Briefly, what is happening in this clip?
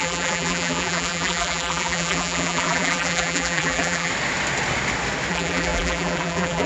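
Vintage O scale model trains running on metal three-rail track.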